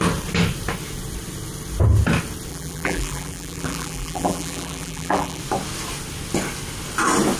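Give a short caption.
A spatula stirring and scraping a moist coconut-and-sugar mixture around a non-stick kadai, with a faint sizzle as it cooks.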